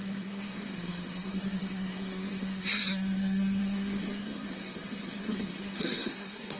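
A steady low hum, swelling a little about halfway, with a short hiss near the middle. Near the end come a few light clicks as small RC shock parts and O-rings are handled.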